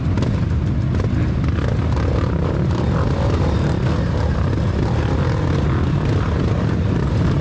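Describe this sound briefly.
Dirt bike engines running together in a steady, loud mix.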